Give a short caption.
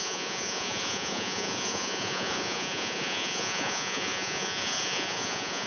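Steam locomotive hauling a goods train away under load.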